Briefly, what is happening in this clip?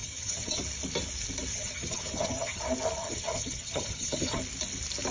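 Garlic and ginger sizzling in olive oil in a frying pan, with a steady high hiss, while a spatula stirs and scrapes them, giving many short clicks and taps against the pan.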